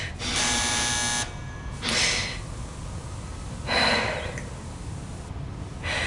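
A woman breathing heavily and shakily in distress: four quiet gasping breaths about two seconds apart, with one drawn-out breath about half a second in carrying a buzzing tone.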